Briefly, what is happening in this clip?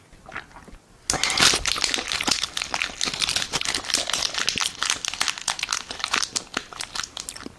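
Thin plastic food tray being crumpled and torn by hand, crinkling and crunching. A few soft rustles come first.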